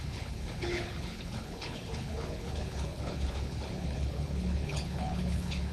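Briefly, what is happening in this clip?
A steady low mechanical rumble, with a few faint light clicks of metal parts being handled.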